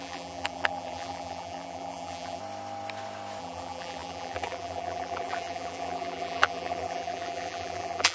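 Bubble Magus protein skimmer running: a steady hum with several tones from its pump, broken by a few sharp clicks. Near the end a louder click comes, after which the higher tones drop out and only a low hum remains.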